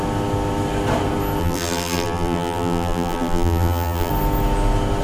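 Steady mechanical hum over a low rumble, with a short hiss about one and a half seconds in.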